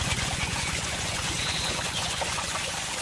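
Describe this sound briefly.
Water from a miniature pump's pipes pouring and splashing into a small pond, over a fast, regular low pulsing.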